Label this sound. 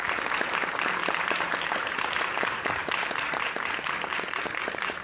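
applause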